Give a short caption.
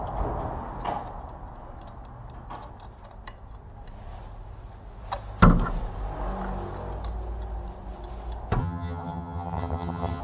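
Hand tools working on a car engine: sharp metal knocks and clicks.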